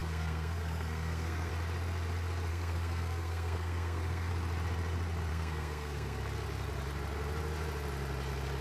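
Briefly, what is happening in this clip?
Diesel engine of heavy earthmoving machinery running steadily, its pitch dipping and rising a little now and then as the load changes.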